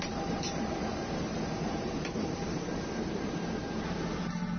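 Diesel-electric locomotive standing at idle, a steady mechanical running noise with a low hum. A few sharp clicks sound near the start and about two seconds in.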